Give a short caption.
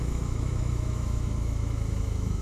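Bajaj Dominar 400's single-cylinder engine running steadily while riding, heard from the bike itself.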